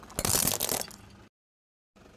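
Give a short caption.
A car tyre crushing small brittle objects, a patterned bowl and coloured plastic tubes among them, in a series of short clips: about seven bursts of cracking and crunching, each cut off abruptly.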